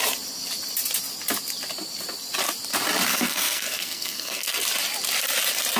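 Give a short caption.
Packaging crinkling and rustling in irregular bursts as it is handled.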